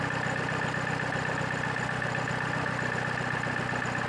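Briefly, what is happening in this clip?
Opel Corsa D's 1.4 Ecotec four-cylinder petrol engine idling steadily at a raised cold-engine speed of about 1000 rpm while it warms up after a start in frost, heard up close under the open bonnet, with a steady high note over the engine.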